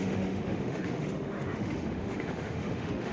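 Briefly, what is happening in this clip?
Small choppy waves lapping against a stone riverbank, with wind buffeting the microphone.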